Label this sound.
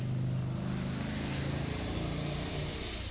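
motorcycle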